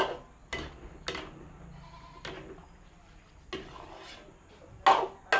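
A cooking utensil knocks and scrapes against a pot of chicken kaldereta as it is stirred. About seven sharp clanks come at irregular gaps, the two loudest close together near the end.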